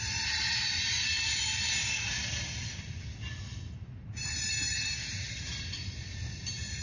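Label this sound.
train wheels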